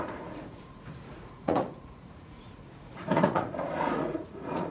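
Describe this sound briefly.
Air hoses, metal couplings and a gauged regulator from a hose inflation kit being handled on a wooden table: irregular clicks, clacks and knocks, with brief rattling clusters as fittings are worked.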